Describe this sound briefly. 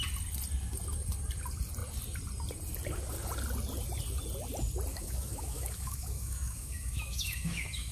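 Water splashing and running off a woven bamboo shrimp trap as it is lifted out of shallow floodwater and handled.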